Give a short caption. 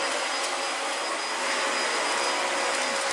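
Bagless upright vacuum cleaner running at full speed: a steady motor whine over a broad rush of air.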